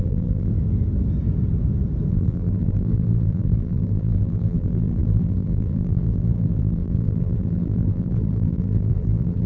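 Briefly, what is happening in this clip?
Airbus A330-200 cabin noise at takeoff power: the jet engines and rushing air make a loud, steady, deep rumble through the takeoff and initial climb.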